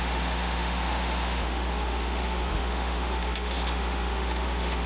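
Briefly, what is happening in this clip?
Steady hum of an electric motor running in a workshop, such as a dust collector or shop fan, unchanging throughout.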